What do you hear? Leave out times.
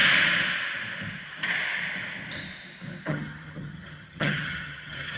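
A squash rally.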